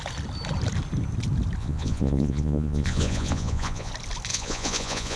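A small bluefish thrashing and splashing at the surface beside a kayak as it is reeled in, over a heavy rumble of wind on the microphone. The splashing gets much busier a little past halfway.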